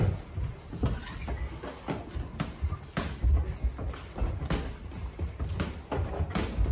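Boxing gloves smacking on gloves and padding during sparring: irregular sharp hits, with low thuds and scuffs of footwork on the ring floor.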